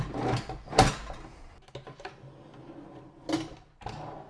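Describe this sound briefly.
Irregular clicks and knocks of hand work on a metal drawer slide, plywood and screws, some in quick clusters.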